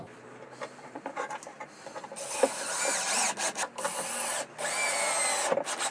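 Cordless drill driver running into the top of a plywood box in three short bursts of motor whine, ending in a quick run of clicks. A few light knocks come first as the box is handled.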